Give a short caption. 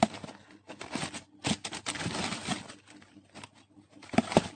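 Tissue wrapping paper rustling and crinkling in irregular bursts as a pair of new sneakers is unwrapped from it and handled.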